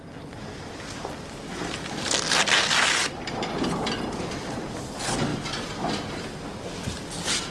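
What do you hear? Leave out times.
Car door handle clicking and the door opening, with a series of sharp knocks.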